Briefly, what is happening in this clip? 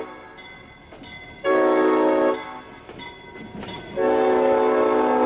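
Air horn of a CF7 diesel locomotive, sounded as it approaches and passes close by: a long blast, a short one and another long one, each a chord of several notes.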